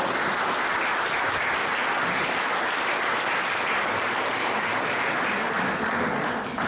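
Audience applause, a steady dense clapping that starts at once and eases off near the end.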